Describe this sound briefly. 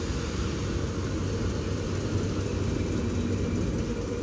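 SM42 diesel shunting locomotive running its diesel engine as it moves close by, a steady low rumble.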